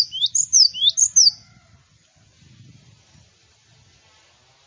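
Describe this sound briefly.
Cinereous tit singing: two bursts of three sharp, high notes, each note sweeping quickly downward.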